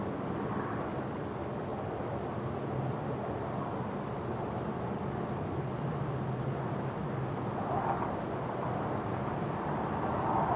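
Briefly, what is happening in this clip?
A cricket chirping on and on in an even, high-pitched pulse, over a faint night-time background hiss.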